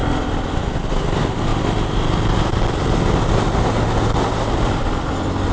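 Single-cylinder engine of a Bajaj Pulsar 135 LS motorcycle running at a steady cruising speed of about 60 km/h, with wind rushing over the microphone.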